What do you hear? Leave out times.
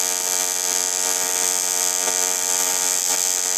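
Welding arc on an aluminum pipe: a steady electric buzz with a hiss above it, running without a break.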